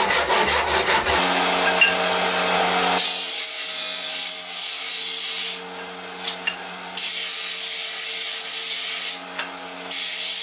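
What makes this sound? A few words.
hand saw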